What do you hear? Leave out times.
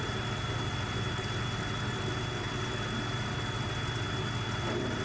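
Aquarium air pump running with a steady low hum and a thin, constant high whine, feeding an air stone bubbling in the tank.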